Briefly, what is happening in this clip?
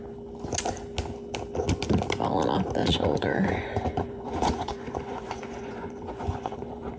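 Metal necklace handled on a display bust: scattered light clicks and clinks of its chain and pendants.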